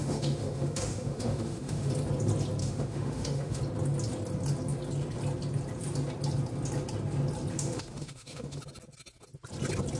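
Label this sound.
water tap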